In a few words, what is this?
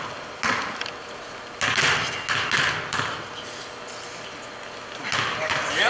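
basketball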